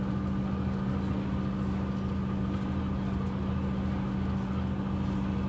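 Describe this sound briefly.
Mercedes-Benz CapaCity articulated bus running at a steady pace: a low diesel drone from its OM 457 hLA engine with a steady whine on top from its ZF Ecomat 6 HP 602 C automatic gearbox, a rare, unusually noisy transmission for this bus.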